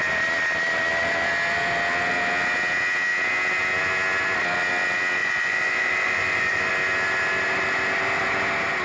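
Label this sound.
motorcycle engine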